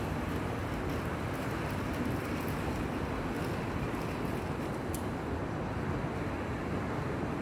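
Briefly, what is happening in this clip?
Steady rush of road traffic noise, even and continuous, with no single vehicle standing out.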